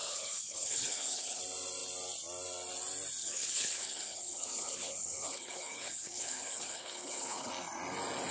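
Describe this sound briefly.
Husqvarna 542RBS backpack brush cutter's two-stroke engine running at high speed while its 2.2 mm nylon line cuts grass, with a steady high whir.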